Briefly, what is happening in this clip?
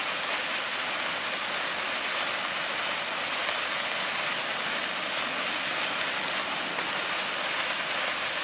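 Several wood-stick gold sparklers burning, a steady fizzing hiss with a few faint crackles.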